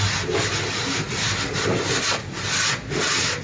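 Aluminium straightedge worked back and forth along the wet cement plaster of a concrete sunshade's edge, a rasping scrape in repeated strokes about every half second to second.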